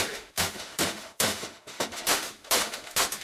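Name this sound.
hammer smashing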